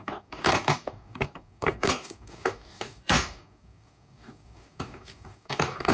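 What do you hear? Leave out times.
Hard plastic VHS cassettes and clamshell video cases being handled and set down: an irregular string of clacks and knocks with short gaps between them.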